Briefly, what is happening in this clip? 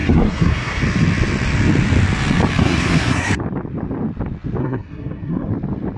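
Wind buffeting the microphone in gusts throughout.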